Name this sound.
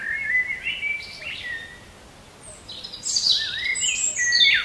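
bird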